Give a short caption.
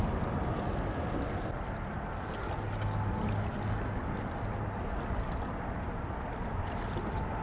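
Small waves washing and lapping against shoreline rocks, a steady wash of water.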